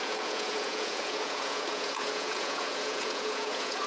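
On-deck sound of a pole-and-line tuna fishing boat: a steady rush of water with a faint steady hum, and one sharp knock about two seconds in.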